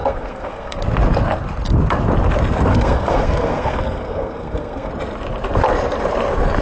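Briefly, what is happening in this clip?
Tyres rolling over a gravel dirt track, with rattling and sharp knocks as the ride goes over bumps.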